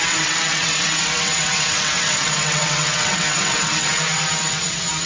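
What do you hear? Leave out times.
Small quadcopter's electric motors and propellers buzzing steadily as it lifts off and hovers.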